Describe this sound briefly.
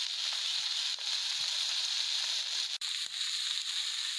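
Fish sizzling as it fries in hot oil: a steady, loud hiss.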